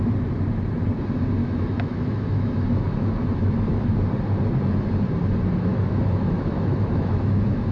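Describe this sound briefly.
Steady drone of a tow plane's engine heard from inside a glider cockpit on aerotow, over a constant rush of air around the canopy.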